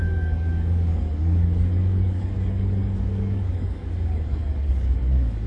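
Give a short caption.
Car engine and low road rumble heard inside the cabin while driving through deep snow.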